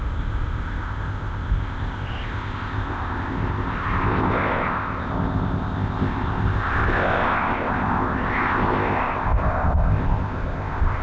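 ATR 72-600 turboprop's engines and propellers as it lands and rolls out, the propeller noise swelling and fading several times, with strong gusty wind rumbling on the microphone.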